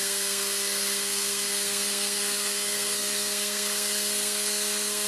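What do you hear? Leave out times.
3D-printed Tesla (bladeless disc) turbine running on compressed air with a steady zinging whine that climbs slowly in pitch as the rotor keeps spinning up. Under it is a loud hiss of air escaping from the casing, which the builder takes to mean that too much air is getting out through the four open holes.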